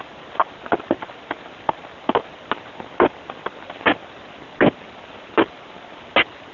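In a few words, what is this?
kitten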